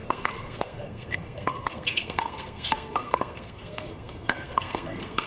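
Pickleball paddles hitting the hard plastic ball: a string of sharp, hollow pops coming irregularly, at times about two a second, with a crowd talking in the background.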